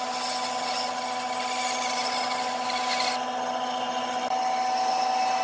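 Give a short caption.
Electric power tool running steadily against wood, its motor giving a constant hum over the rasp of the work.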